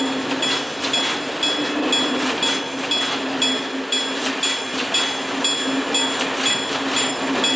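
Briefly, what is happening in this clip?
Loaded timber wagons of a freight train rolling over a level crossing, a steady rumble with frequent wheel clicks over the rail joints and crossing. A steady high ringing runs over it from the crossing's warning bell.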